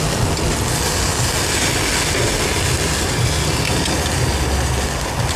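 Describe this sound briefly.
Bratwursts sizzling on the grate of a small charcoal grill, a soft steady hiss with a few light clicks and crackles, some as metal tongs turn them.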